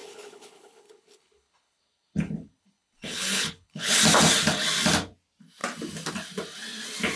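Cordless drill running in four bursts as its bit works into plywood: two short runs, then two longer ones over the last four seconds.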